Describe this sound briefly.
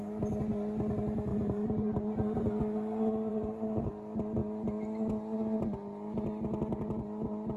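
Car engine held at high revs in a burnout, its spinning tyres squealing on the asphalt. The engine note stays at a steady pitch with rapid stutters and dips briefly a few times.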